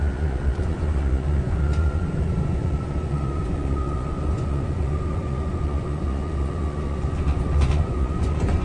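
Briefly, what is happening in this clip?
City bus driving, heard from inside.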